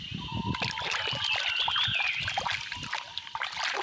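A hand sloshing and splashing in a plastic tub of soapy water, with irregular small splashes and drips. Near the start, plastic knocks and thumps as a toy is set down in a plastic basket.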